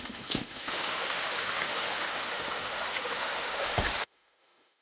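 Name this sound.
stream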